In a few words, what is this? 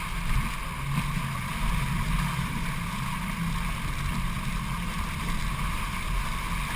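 jeep in water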